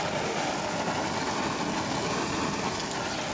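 Handheld butane torch on a gas canister burning with a steady hiss as its flame is held on a meat skewer.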